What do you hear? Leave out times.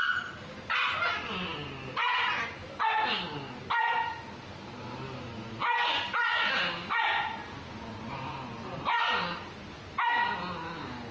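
A young tan-and-white dog barking in about a dozen short, high-pitched barks spaced unevenly, lunging at a person's hand. This is the defensive, aggressive barking of a dog with trust issues toward people.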